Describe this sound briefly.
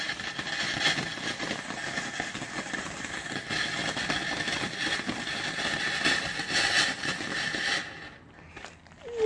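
A TNT Global Lights tube fountain firework burning: a steady hissing spray of sparks, dotted with many small crackles.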